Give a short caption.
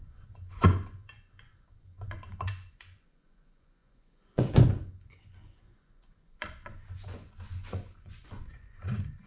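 Hand tools and parts knocking against the outboard motor's housing during reassembly: a few sharp thunks.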